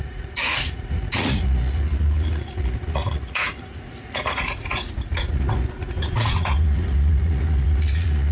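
Small hard parts of a plastic RC car chassis being handled during disassembly: a run of separate sharp clicks, clinks and knocks, some of small metal parts, over a low rumble of handling.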